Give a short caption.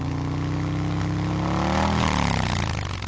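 Motorcycle engine revving and passing by.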